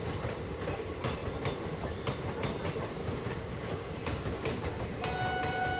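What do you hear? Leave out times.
Passenger train coaches rolling past: a steady rumble with wheels clacking over rail joints.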